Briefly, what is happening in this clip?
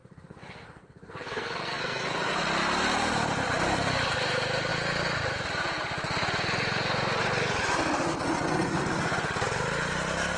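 Predator 212 single-cylinder four-stroke engine on a drift trike, revving up and down as the trike drives around, its pitch rising and falling again and again.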